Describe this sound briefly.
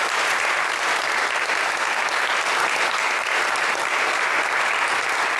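A congregation applauding, many people clapping at an even level.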